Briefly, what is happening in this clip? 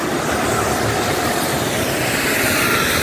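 Street traffic.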